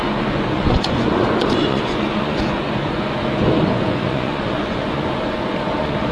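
Wind buffeting the microphone over the steady rush of churning tsunami surge water, with a low hum underneath. A sharp knock comes about a second in and a click shortly after.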